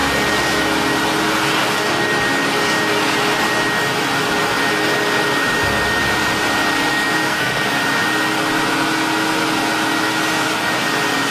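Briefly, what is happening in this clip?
Carpet extractor's vacuum motor running steadily with a high whine as its wand is pulled across car floor carpet, sucking up water and dirt.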